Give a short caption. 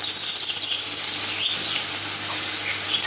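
A songbird singing repeated high chirping phrases that step downward in pitch.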